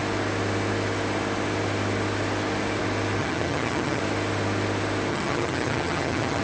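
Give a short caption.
Circular sawmill running steadily with no log in the cut: the large headsaw blade spinning and the belt-driven feed works turning, a loud, even mechanical drone.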